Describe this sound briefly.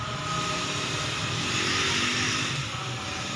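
Motor scooters running on a street: a steady low engine hum.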